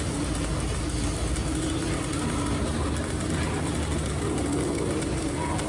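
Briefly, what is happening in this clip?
CO2 MIG welding arc running a vertical-up (3G) weld: a steady, even hiss that holds without a break.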